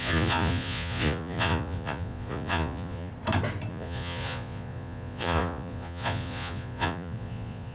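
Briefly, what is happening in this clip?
Butter sizzling in a nonstick frying pan under a grilled cheese sandwich.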